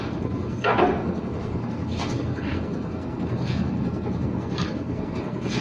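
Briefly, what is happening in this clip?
Concrete mixer and skip-hoist machinery running with a steady drone, while the hoist hauls a bucket of concrete up the ramp. Sharp metallic clanks and a few shouted calls come through over it.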